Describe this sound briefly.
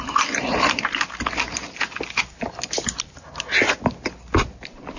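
A person biting and chewing fresh strawberries with whipped cream close to the microphone: a steady run of irregular wet bites, clicks and mouth sounds.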